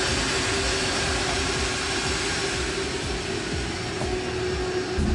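Steady whirring of a Zbaitu S60 laser engraver's cooling fans, air-assist pump and exhaust ventilation, with a steady hum under it. About three seconds in the hiss softens a little as the cabinet's glass front is lowered over the machine.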